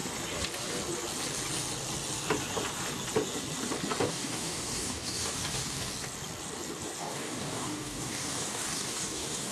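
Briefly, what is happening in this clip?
Steady rushing noise of wind and sea on an open boat deck.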